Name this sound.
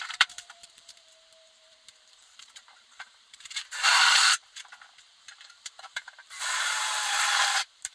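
cordless drill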